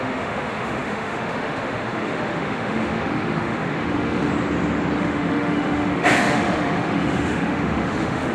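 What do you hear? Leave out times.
Steady background noise, a rumble and hiss without speech.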